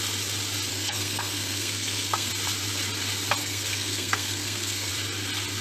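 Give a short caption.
Beef mince and diced onion sizzling as they brown in a frying pan, stirred and broken up with a spatula.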